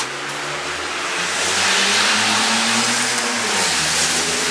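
A car's engine running close by. The noise swells to its loudest midway, and its pitch drops a little near the end.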